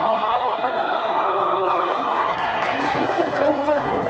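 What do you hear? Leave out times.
A voice echoing through a large indoor hall over crowd noise, with the occasional sharp thud of scooters landing on wooden ramps.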